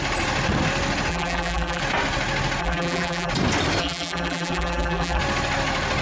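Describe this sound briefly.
Side-loading garbage truck at work.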